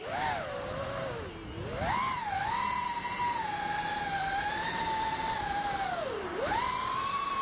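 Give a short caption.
FPV racing quadcopter's brushless motors (RCINPOWER GTS 2205 2350KV on five-blade 5045 props) whining as heard from the onboard camera, the pitch rising and falling with throttle.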